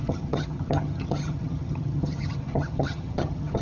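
Dry-erase marker writing on a whiteboard: a run of short, irregular taps and strokes as the symbols are written out.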